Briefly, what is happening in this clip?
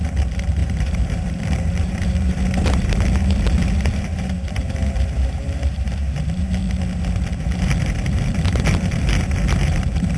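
Four-cylinder dirt-track race car engine heard from inside the car, running hard at racing speed.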